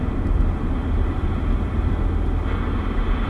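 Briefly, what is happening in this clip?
Road and engine noise inside a moving car's cabin.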